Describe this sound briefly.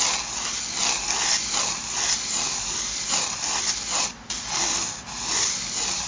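Graphite pencil scratching on drawing paper in a run of quick curved strokes, sketching an oval.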